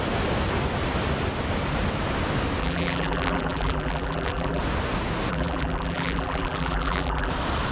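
Fast-flowing stream water rushing down a stepped cascade, a loud steady roar that cuts off abruptly about seven and a half seconds in, leaving a much quieter background.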